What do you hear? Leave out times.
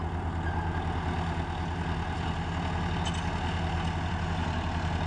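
Heavy diesel engines of a crawler bulldozer and a tracked excavator running steadily with a deep, even drone.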